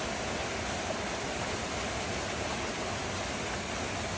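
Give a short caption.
Small waterfall on a mountain stream pouring over rock: a steady, even rush of falling water.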